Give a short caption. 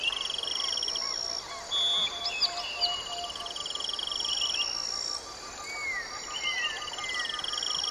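Rainforest ambience: many birds calling together, with quick chirps, short whistled phrases and a lower rapid series of evenly spaced notes repeated now and then. A steady high insect buzz runs underneath.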